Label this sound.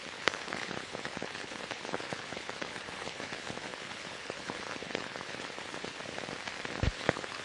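soundtrack hiss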